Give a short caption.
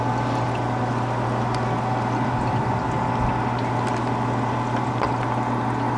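Steady trickling of a reef aquarium's circulating water over a constant low pump hum.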